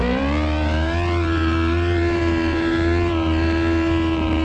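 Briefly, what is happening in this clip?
Honda CBR600 F4i inline-four engine held at fairly steady high revs through wheelies, its pitch sagging and climbing as the throttle is worked.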